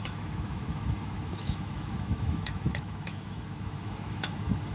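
Steady low background hum with a few light, sharp clicks: three in quick succession around the middle and another near the end.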